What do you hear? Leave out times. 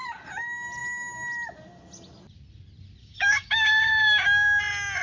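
Roosters crowing.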